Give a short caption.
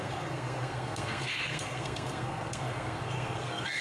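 Metal cookie cutter being pressed and worked against a stainless steel bowl as chicken mince is packed into it by hand: faint clicks and a few short squeaks, over a steady low hum.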